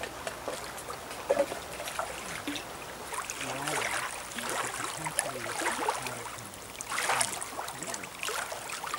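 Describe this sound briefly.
Small waves lapping and trickling against the rocky lakeshore, a steady gurgling with many small splashes.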